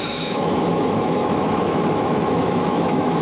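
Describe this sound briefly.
Cab of the 1932 Sécheron T9 electric locomotive running through a tunnel: a steady rumble of wheels on rail.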